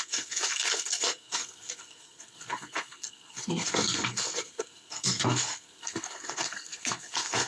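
Plastic cling wrap being pulled off its roll and stretched over a bowl, crinkling and crackling irregularly, loudest a little past the middle.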